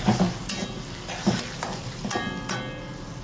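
Onions and dried shrimp in a dark soy-and-oyster sauce sizzling in a steel wok, with a metal spatula scraping and clinking against the wok a few times as it is stirred.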